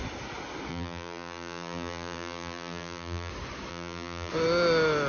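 Steady rushing background noise, with no clear source. About four seconds in, a person's voice makes one drawn-out, slightly falling sound lasting about a second.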